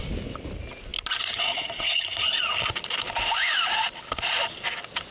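Wind rumbling on the microphone as the paraglider touches down on grass. About half a second in, this gives way to rustling, clicking handling noise as the pilot gathers the paraglider's risers and lines.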